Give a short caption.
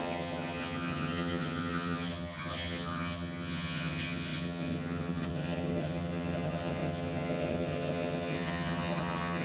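Racing quad engines of the over-450 cc class revving hard as two quads chase each other round a dirt track, the pitch climbing under acceleration and dropping back again and again.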